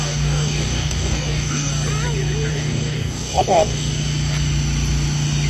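An engine idling steadily, a low even drone with no change in speed.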